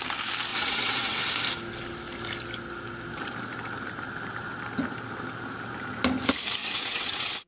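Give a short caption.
Chopped onion and garlic sizzling in hot oil in a frying pan.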